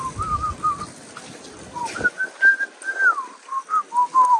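A person whistling a tune: a string of short held notes with falling slides between them, in two phrases with a brief break about one and a half seconds in.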